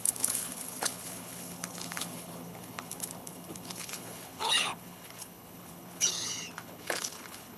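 Gulls taking off with a quick flurry of wingbeats in the first second. Two short gull calls follow, about five and six and a half seconds in.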